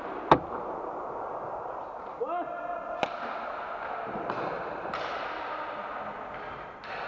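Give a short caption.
Inline hockey play in a large sports hall: sharp, irregular clacks of sticks and puck.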